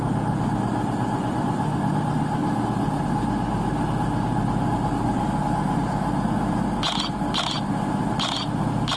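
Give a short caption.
CrossCountry Class 220 Voyager diesel multiple unit standing at the platform, its underfloor Cummins diesel engines idling steadily.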